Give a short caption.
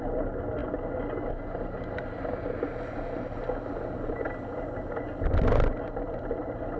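Steady road and traffic drone heard from a camera on a bicycle riding along a wet street beside a queue of cars and trucks.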